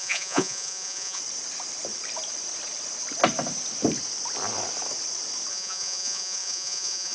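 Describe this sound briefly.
A steady high-pitched insect chorus, with a few sharp knocks and splashes from a canoe and its paddle.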